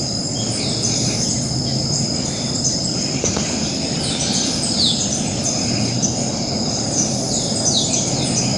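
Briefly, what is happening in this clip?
Outdoor waterside ambience: insects droning steadily at a high pitch, with many short falling chirps scattered through and a low steady rumble underneath.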